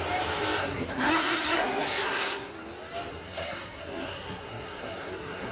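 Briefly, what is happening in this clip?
Supercharged burnout car's engine revved hard and held high while the rear tyres spin in a burnout.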